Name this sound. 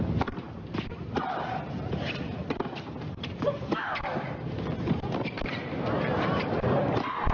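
tennis ball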